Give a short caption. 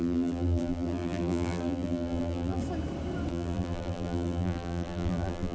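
Bus engine and drivetrain running while under way, heard from inside the bus: a steady drone with a pitched whine that drifts up and down a little.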